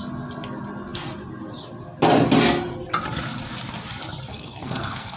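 Water poured from a plastic mug into a steel bowl of shredded cabbage and cornflour, with a short loud splash about two seconds in. Then come the soft wet squelches of a hand kneading the cabbage-and-cornflour batter.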